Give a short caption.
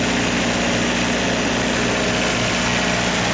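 John Deere 4045TF270 four-cylinder turbocharged diesel in a Kohler standby generator set, running steadily at constant speed with a deep, even hum.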